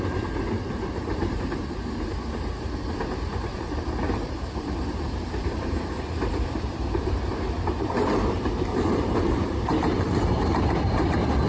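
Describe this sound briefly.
Hankyu 8300-series and 7300-series electric train pulling away.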